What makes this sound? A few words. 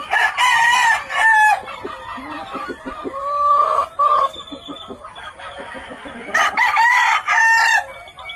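rooster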